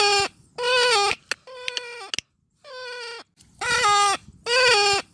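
Watercock calling: about six loud, wailing, pitched calls of half a second each, bending slightly in pitch, the same run of calls repeating about four seconds apart.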